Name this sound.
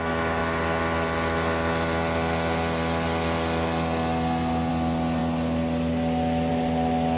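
outboard motor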